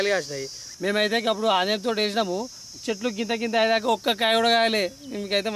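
A person's voice in long, drawn-out phrases with short pauses, over a steady high-pitched drone of insects.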